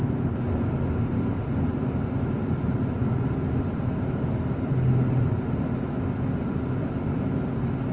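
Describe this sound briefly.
A car driving along a road, heard from inside the cabin: a steady low hum of engine and tyres.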